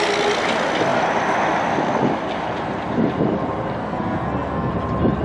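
Wind buffeting the microphone over steady vehicle noise from the road.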